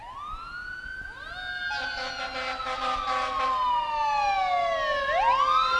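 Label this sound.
siren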